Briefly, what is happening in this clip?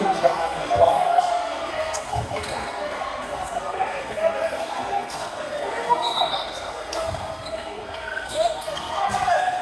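Basketball bouncing and dribbling on a hardwood gym floor, with sharp impacts throughout, over the steady chatter of a crowd in an echoing gymnasium.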